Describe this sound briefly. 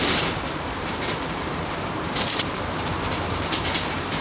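Steady, fairly loud rumbling background noise, the same as under the speech on either side.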